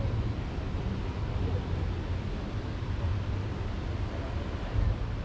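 Late-1960s Ford Mustang idling, heard at the exhaust tip as a steady low rumble under a constant hiss, with a brief swell about four and a half seconds in.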